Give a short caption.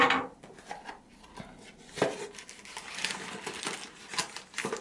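Small cardboard box of a monitor wall-mount bracket being opened.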